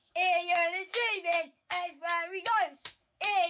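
A young man singing a chant in long held notes while clapping his hands along, about seven sharp claps.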